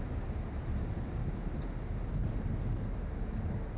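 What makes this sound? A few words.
vehicle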